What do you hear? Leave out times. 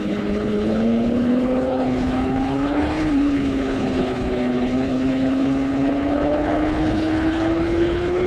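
Sportbike engine running hard.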